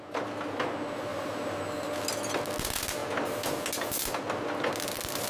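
Bottling-line machinery clattering: irregular sharp clicks and clacks, with a short rattling burst about two and a half seconds in, over a faint steady hum.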